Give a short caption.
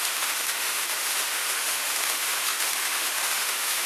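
Steady rain falling on garden plants and bare ground: an even hiss with scattered faint drop ticks.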